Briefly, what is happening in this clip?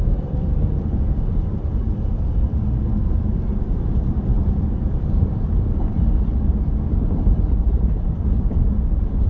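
Steady low road and engine rumble of a car driving along a city boulevard.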